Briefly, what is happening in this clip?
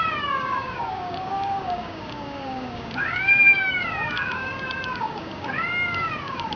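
Two domestic cats in a standoff, yowling at each other: long wailing calls that rise and fall in pitch.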